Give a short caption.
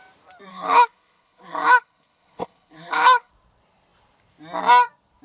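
Canada goose calls blown close and loud by hunters, a steady string of about sixteen sharp honks and clucks, some in quick pairs, calling to a flock of Canada geese working the decoys.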